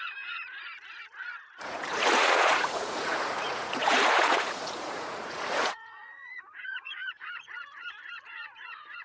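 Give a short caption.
A flock of birds honking and calling over and over in quick, wavering calls.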